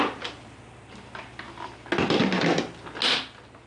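Hollow plastic knocks and clatter as the dust container of an Electrolux UltraFlex canister vacuum is fitted back into the machine, ending in one sharp click a little after three seconds in as it snaps into place.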